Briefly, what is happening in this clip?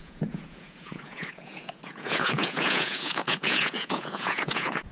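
Close-up biting and chewing of a crisp snack.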